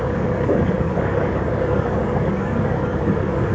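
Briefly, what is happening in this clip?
Motorboat engine running steadily.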